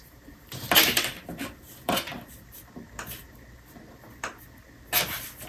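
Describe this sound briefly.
A kitten's paws batting and scratching at the side of a cardboard box: irregular taps, knocks and short scrapes of claws on cardboard, some in quick flurries.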